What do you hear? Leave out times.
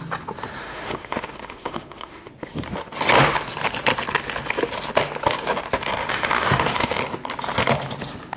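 Cardboard box and clear plastic blister packaging being opened and handled.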